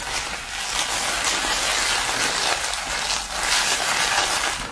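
Shaving soap being whipped into a thick foam: a steady, wet swishing of the lather.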